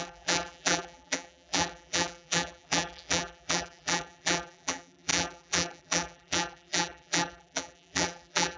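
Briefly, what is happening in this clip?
Hammer blows on a steel pipe held against a shock absorber clamped in a vise.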